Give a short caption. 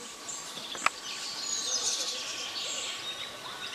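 Many songbirds singing and chirping at once in a continuous chorus of quick high calls, over a faint steady hum.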